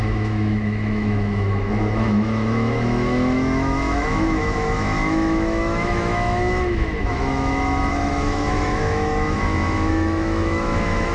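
BMW E46 M3's S54 straight-six heard from inside the cabin under hard track driving, revs climbing through the gears. The revs drop sharply about six and a half seconds in, then climb again and fall away near the end.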